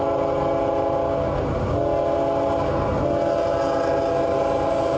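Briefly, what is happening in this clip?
Diesel freight locomotive's multi-chime air horn blowing long blasts for the grade crossing.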